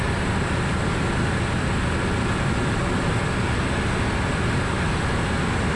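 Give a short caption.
Ikarus C42 ultralight's Rotax engine and propeller running steadily in cruise, a loud drone with wind noise heard from inside the cockpit.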